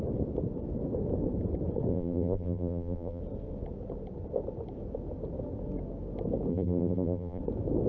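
Nissan Qashqai driving slowly on a loose gravel dirt track: a low rumble of tyres and suspension over the rough surface, with small stones ticking now and then. The rumble swells near the start and again shortly before the end.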